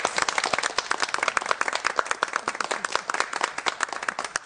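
Applause: a dense run of hand claps from several people, thinning out near the end.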